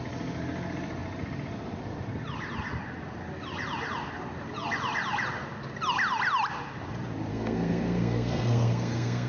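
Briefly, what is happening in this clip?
City street traffic noise.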